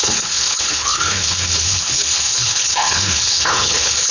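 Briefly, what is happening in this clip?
Green beans (Baguio beans) sizzling in hot oil in a stainless-steel wok: a steady frying hiss.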